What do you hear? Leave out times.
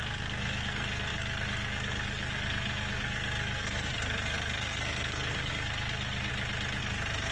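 Kioti 3510 compact tractor's three-cylinder diesel engine running steadily at idle, driving the backhoe's hydraulics as the boom is lowered to the ground.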